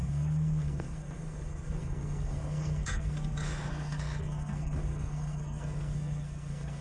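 UAZ-452 'Bukhanka' van's engine running steadily as the van drives slowly over snowy, rutted ground, picking up slightly about half a second in.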